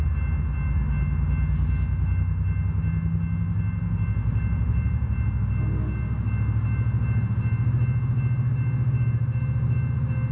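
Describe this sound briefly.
Diesel locomotive running loud and close.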